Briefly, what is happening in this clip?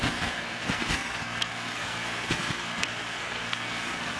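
Steady low mechanical hum.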